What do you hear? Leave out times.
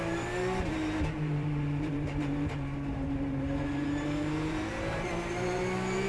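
Porsche 911 GT3 Cup race car's flat-six engine heard from inside the cockpit.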